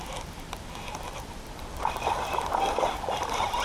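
Baitcasting reel being cranked to reel in a hooked fish: a soft, steady winding sound with small faint ticks, over faint water sloshing.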